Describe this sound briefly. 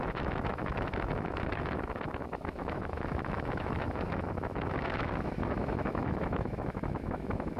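Wind buffeting the microphone of a motorcycle rider's camera, over the running of a Honda NC700's parallel-twin engine and tyre noise, at moderate road speed.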